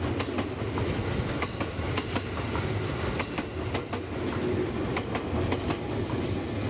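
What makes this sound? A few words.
train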